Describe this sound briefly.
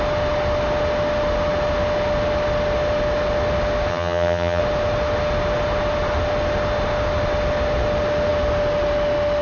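RC plane's motor and propeller whining at one steady pitch over a constant rush of air, recorded by the camera on board in flight.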